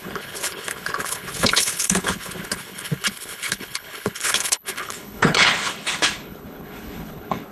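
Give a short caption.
Irregular metallic clinks, knocks and rattles of steel transmission gears and parts being handled and worked on a gearbox shaft, with a few louder clattering bursts.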